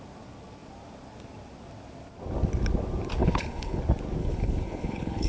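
Loud rumbling and knocking handling noise on a body-worn camera's microphone as the wearer moves, starting about two seconds in and cutting off sharply just before the end; before it only a quiet background.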